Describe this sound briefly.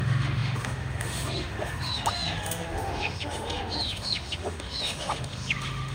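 Chicks peeping rapidly and continuously in short, high, falling cheeps.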